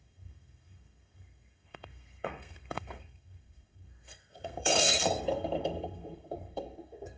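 Steel kitchen utensils clinking: a few light clinks of a spoon and small steel cups, then a loud metal clatter about four and a half seconds in that rings out and fades.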